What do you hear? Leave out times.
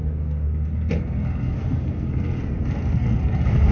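Car engine and road noise heard from inside the cabin.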